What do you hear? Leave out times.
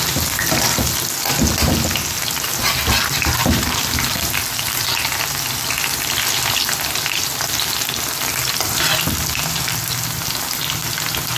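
Besan-battered eggs and potato slices deep-frying in hot oil: a steady sizzle full of fine crackling pops.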